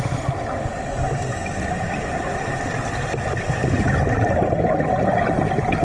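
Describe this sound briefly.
Underwater sound through a camera housing.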